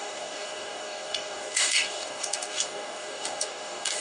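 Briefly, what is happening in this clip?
Knife and kitchen shears working a flounder on a wooden cutting board: scattered short clicks, taps and snips.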